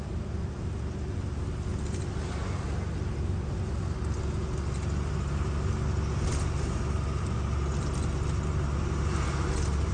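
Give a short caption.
Diesel truck's engine and road noise heard from inside the cab while driving: a steady low rumble.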